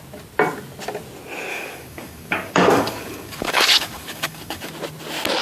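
Scattered small clicks, knocks and rustles from handling an oil bottle and the phone against the steel spring bracket and wooden header while oiling a garage door's spring drum bearing, with a short louder noise just before three and a half seconds in.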